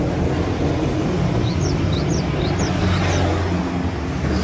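Steady low rumble of motor vehicles, with a run of short high chirps about two seconds in.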